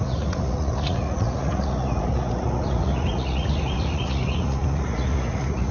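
Steady low rush of wind and tyre noise from riding an electric bike along a paved path, with a few short bird chirps about halfway through.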